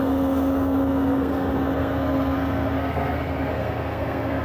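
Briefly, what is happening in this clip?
Diesel engines of heavy logging machines, a skid steer and a tracked feller buncher, running steadily with a continuous drone.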